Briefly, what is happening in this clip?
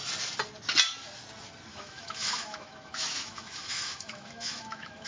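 Hand-scooped water splashing over a steel knife blade held in tongs above a water trough.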